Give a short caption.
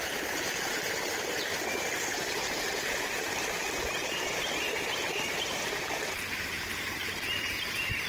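Water trickling steadily in a thin stream, with a few faint high chirps now and then.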